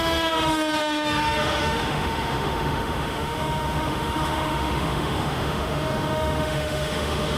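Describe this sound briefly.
Electric motor and propeller of a C1 Chaser 1200 mm RC flying wing, humming steadily at a high pitch while it flies.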